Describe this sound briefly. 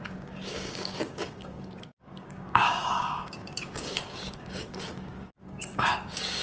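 A person eating meat curry with bare hands: wet chewing, lip-smacking and sucking meat off a mutton bone, with scattered clicks and a few louder slurps spaced through the stretch.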